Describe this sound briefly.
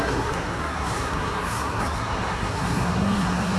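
Steady city street traffic noise, cars going by.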